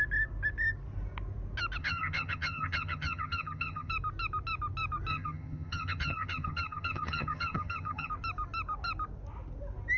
Sound effects > Animals
Cậu Chiến Mười's Malaysia parrot.